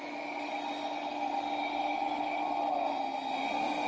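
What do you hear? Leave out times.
Hydraulic RC excavator running: the electric hydraulic pump's whine mixes with the simulated diesel engine from a Servonaut SMB sound unit through its small speaker while the upper structure slews. The tone changes a few times as the controls are worked.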